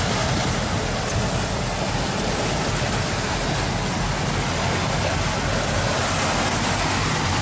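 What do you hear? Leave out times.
A sportfishing boat running at speed offshore: the steady drone of its engines under rushing water and wake.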